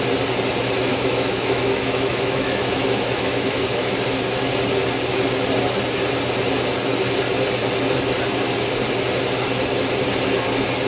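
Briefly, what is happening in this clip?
Steady hum of a running kitchen appliance fan, even throughout.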